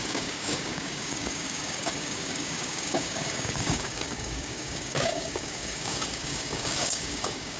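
Handling of a woven bamboo basket and an orange woven sack: scattered light knocks and rustles, the sharpest knock about four and a half seconds in, over a faint steady high tone.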